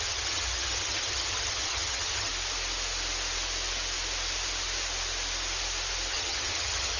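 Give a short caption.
Steady loud hiss of static with a low hum beneath it, unchanging throughout.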